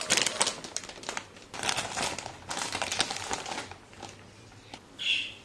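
Thin plastic bread bag crinkling in bursts as it is handled and slices of sliced bread are pulled out, dying down after about four seconds.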